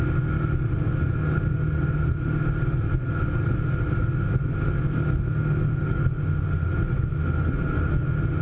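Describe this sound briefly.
Scarab powerboat's engine running steadily while the boat cruises at an even speed: a constant low drone with a thin, steady high whine above it.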